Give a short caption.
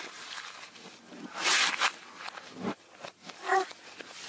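A girl's voice played backwards: short, odd yelps and squeals that form no words.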